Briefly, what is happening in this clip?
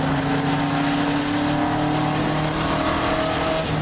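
Alfa Romeo 1750 GTV's twin-cam four-cylinder engine under race load, heard from inside the cabin.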